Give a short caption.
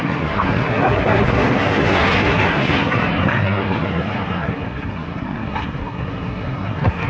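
Ocean surf.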